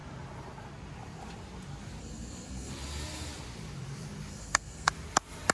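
Steady low rumble of outdoor background noise. A quick run of five sharp clicks comes near the end, about four and a half seconds in.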